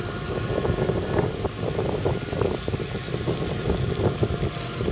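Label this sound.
tractor engine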